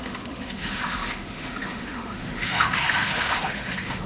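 Ginger juice trickling and dripping through a mesh strainer into a steel pot as it is strained, with a louder stretch of liquid noise about two and a half seconds in.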